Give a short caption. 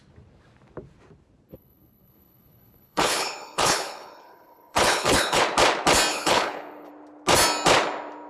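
SAR B6C 9mm compact pistol firing about a dozen shots in short strings, with steel target plates ringing after several hits.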